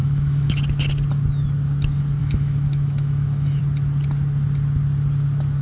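A steady low mechanical hum, like an engine running, with scattered light clicks and a few faint high chirps about half a second in.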